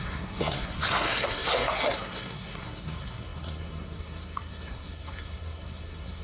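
Lake water splashing as a fish sling holding a fish is dipped into the shallows, a short burst of about a second, followed by light dripping and lapping.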